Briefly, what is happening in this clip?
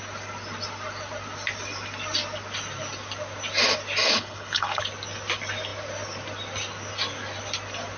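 Pieces of raw patin catfish dropped by hand into a pot of boiling tom yam broth: scattered small splashes and clicks.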